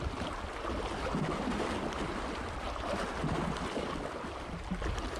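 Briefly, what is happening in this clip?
Small sea waves lapping and splashing against the rocks of a breakwater, with wind buffeting the microphone.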